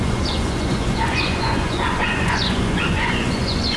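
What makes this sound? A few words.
dog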